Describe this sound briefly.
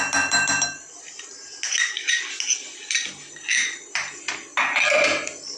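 Steel spoon clinking and scraping against a glass mixing bowl and a small serving dish as chopped onion is scraped out; a run of sharp clinks, some ringing briefly.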